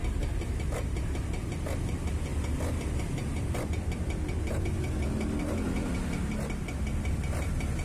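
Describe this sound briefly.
Klaz automatic espresso machine running its cappuccino cycle: the pump runs steadily with a hiss of steam as it dispenses frothed milk and espresso into the cup.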